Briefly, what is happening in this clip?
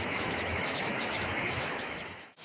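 Heavy rain pouring onto roofs and streaming off the eaves: a steady, dense hiss.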